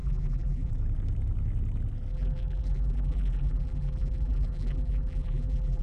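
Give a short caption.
Fishing boat's engine running with a steady low rumble.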